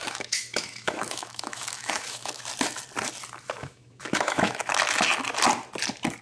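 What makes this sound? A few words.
plastic wrap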